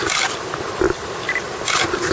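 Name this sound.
camera shutter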